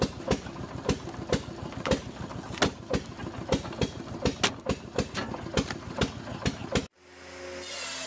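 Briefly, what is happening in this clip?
Old flywheel stationary engine running, a fast, uneven series of sharp exhaust beats as it drives a belt-driven circular saw.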